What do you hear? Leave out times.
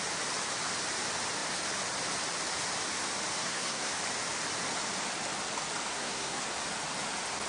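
Creek water pouring over stepped rock ledges in small falls and cascades: a steady rushing and splashing.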